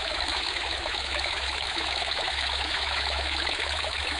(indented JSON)
{
  "title": "中路坑溪, Puli Township - The sound of water streams",
  "date": "2015-04-29 08:34:00",
  "description": "The sound of water streams",
  "latitude": "23.94",
  "longitude": "120.92",
  "altitude": "492",
  "timezone": "Asia/Taipei"
}